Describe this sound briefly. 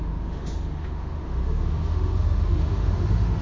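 Scania N230UD double-decker bus running along.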